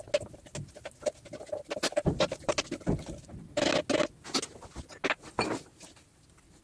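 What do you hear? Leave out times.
Hands rummaging in a woven plastic sack and working craft materials on the tabletop.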